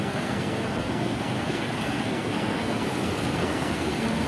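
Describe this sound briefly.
Busy city street traffic: bus engines running close by with a steady wash of road noise.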